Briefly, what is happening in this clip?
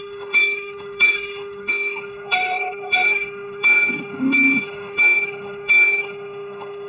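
Swiss quarter-repeater pocket watch movement ticking, with its repeater striking.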